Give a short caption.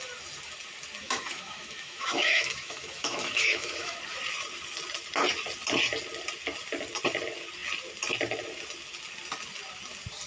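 Steel spatula stirring and scraping okra pieces in a metal kadai, with clatters and sharp knocks against the pan over a faint frying sizzle.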